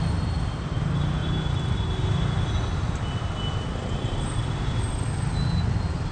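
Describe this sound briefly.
Riding through city traffic on a motorcycle or scooter: a steady low rumble of wind and engine at the microphone, with surrounding road traffic and a few thin, high tones now and then.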